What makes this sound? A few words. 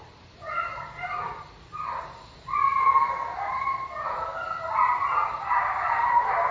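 dog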